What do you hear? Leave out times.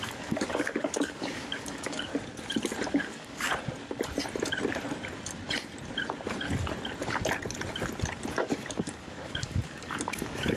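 Mountain bike rolling along a forest dirt trail: tyres on dirt and roots with a constant clatter of knocks and rattles from the bike over bumps.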